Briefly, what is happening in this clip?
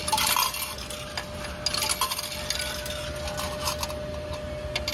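Coins clinking and dropping through a meal-ticket vending machine, with short clicks from its buttons and mechanism.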